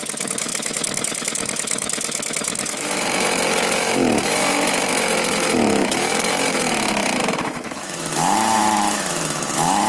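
Small two-stroke engine running, then revved about four times, each rev rising and falling back. The engine won't throttle up to run at high speed, and its carburettor can't be adjusted to fix it.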